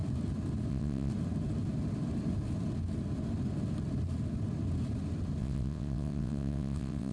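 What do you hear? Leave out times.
Cabin noise of a Boeing 737 airliner on its takeoff roll, heard from inside the cabin. The jet engines at takeoff thrust and the runway rumble make a loud, steady, low roar.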